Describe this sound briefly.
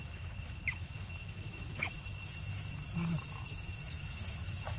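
Steady insect drone in forest undergrowth, a thin high whine over a hiss, with about half a dozen short, high squeaks and chirps scattered through.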